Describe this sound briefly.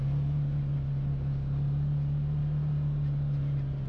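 UTV engine running steadily while driving over a sandy dirt track, heard on board over wind and tyre noise.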